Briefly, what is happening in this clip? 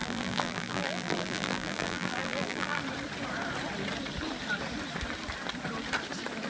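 Footsteps of a large group of runners going past on a paved path, many overlapping footfalls, with indistinct chatter of voices.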